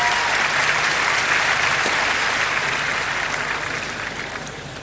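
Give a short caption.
Stadium crowd applauding.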